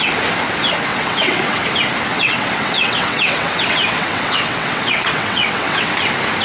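A bird chirping over and over: short, high, falling chirps, about two a second, over a steady background hiss.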